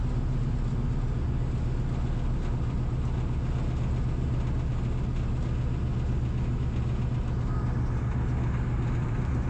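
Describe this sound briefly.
Ford Tri-Motor's radial engines running at low taxi power, heard from inside the cabin.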